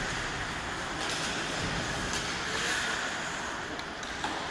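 Ice hockey rink noise: a steady scraping hiss of skates on the ice, with a few sharp stick-and-puck clacks, the loudest about four and a half seconds in.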